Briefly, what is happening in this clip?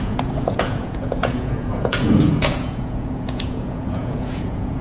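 Othello discs clicking on the board as moves are placed and discs flipped by hand, with game-clock button presses.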